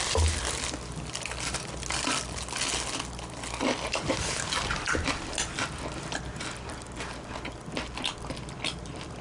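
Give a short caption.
Close-miked eating noises: scattered crinkles and crackles as a plastic-gloved hand handles fried chicken.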